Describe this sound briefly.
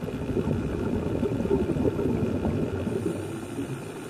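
Scuba regulator breathing heard underwater: a short hissing inhale.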